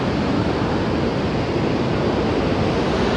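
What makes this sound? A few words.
waterfall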